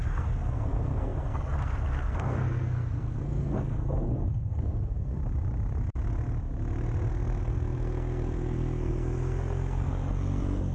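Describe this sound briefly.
ATV engine running under way, its pitch rising and falling with the throttle, over a steady low rumble.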